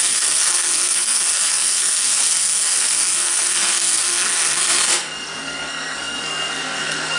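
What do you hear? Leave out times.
Wire-feed (MIG) welder arc crackling and hissing as beads are laid on steel tubing.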